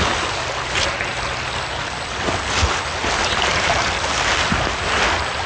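Steady rushing outdoor noise of a riverbank, with a few faint clicks about a second in and again near the middle.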